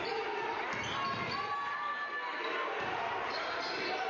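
Basketball being dribbled on a hardwood gym floor, with indistinct voices from players and spectators in the hall.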